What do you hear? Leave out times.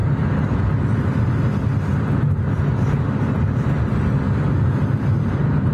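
Car driving at a steady speed, with a constant low road rumble.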